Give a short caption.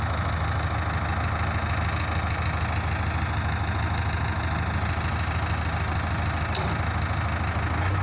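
JCB 3DX backhoe loader's diesel engine idling steadily.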